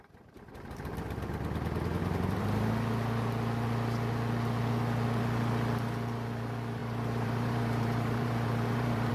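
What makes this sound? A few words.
lawn mower engine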